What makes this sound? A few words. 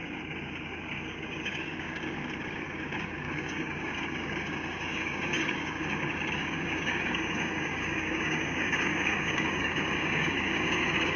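tractor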